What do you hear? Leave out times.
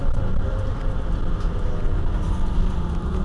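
Mercedes-Benz Citaro C2 bus's OM936 straight-six diesel engine running at a standstill, heard close behind the rear engine bay.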